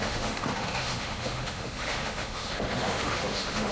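Dry-erase marker writing on a whiteboard: faint scratches and a few short taps over steady room noise.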